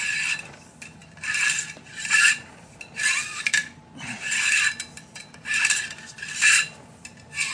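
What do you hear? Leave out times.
Bore brush on a cleaning rod being pushed back and forth through an AR-10 rifle barrel.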